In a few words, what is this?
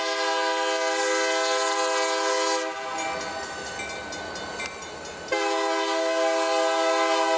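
train horn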